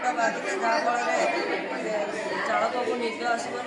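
Overlapping voices chattering in a large, echoing room.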